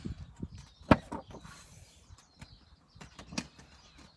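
A hand handling the pages of a picture book: soft paper taps and rustles, with one sharp click about a second in, the loudest sound.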